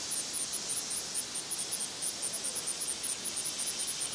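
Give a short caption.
Outdoor insects calling.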